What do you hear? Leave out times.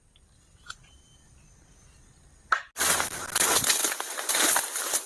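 Dry forest leaf litter and twigs crunching and snapping as brush is trampled and cleared.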